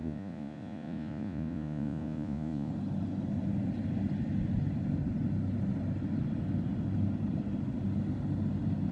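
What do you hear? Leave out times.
Kubota DC70 combine harvesters running while harvesting rice.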